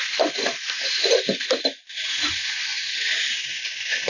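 Light, irregular knocks and rubbing from steel down-the-hole hammer parts being handled (the back head and its check valve parts), over a steady hiss.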